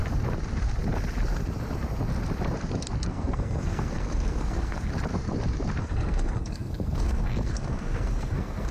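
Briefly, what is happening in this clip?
Wind buffeting the microphone and the tyres of a downhill mountain bike rolling fast over a packed dirt trail, with a constant clatter of small knocks and rattles from the bike over bumps.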